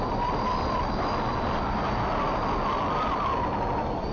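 Storm wind howling around a container ship at sea: a loud, steady rush with a wavering whistle over it.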